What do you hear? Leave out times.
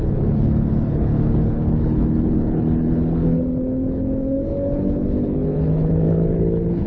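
Porsche 911 GTS twin-turbocharged 3.0-litre flat-six, heard from inside the cabin at speed on track. The engine pitch climbs as it accelerates and drops back at each upshift. Several times the pitch falls away steadily as the car slows for corners.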